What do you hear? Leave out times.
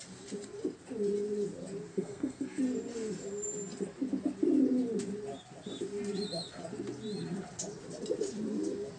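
Domestic pigeons cooing over and over in low, rolling calls.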